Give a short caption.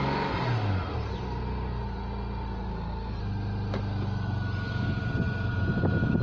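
Rover 45's 2.0-litre quad-cam V6 running just after an oil change.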